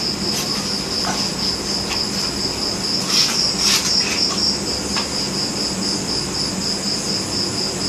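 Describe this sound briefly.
Crickets chirping in a steady, fast pulsing trill.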